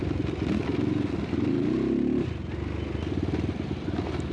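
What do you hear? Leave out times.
Small motorcycle engine running under load on a rough dirt trail, its revs rising and falling with the throttle.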